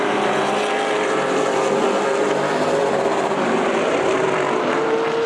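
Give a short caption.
Pro Late Model race cars' V8 engines running hard around a short oval, the engine note dropping several times as the cars slow for the turns and climbing again down the straights.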